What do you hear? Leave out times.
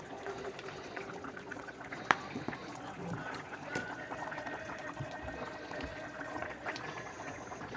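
Fish curry simmering in a steel pot on the stove.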